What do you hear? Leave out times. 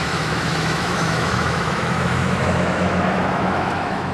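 A pickup truck driving past on the road.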